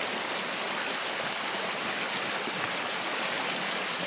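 Steady rushing water noise, an even hiss with no clear breaks.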